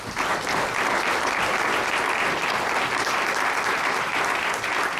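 Audience of a few dozen seated people clapping, sustained applause that starts just after the talk ends and tapers off near the end.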